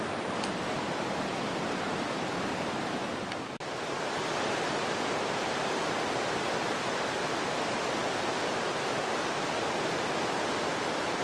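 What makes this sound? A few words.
river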